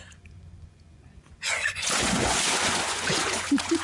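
A child jumping into a swimming pool: a big splash about two seconds in, followed by water churning and splashing as he paddles.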